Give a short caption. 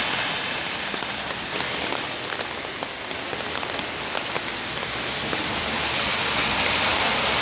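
Steady rain falling on a wet city street, a continuous hiss.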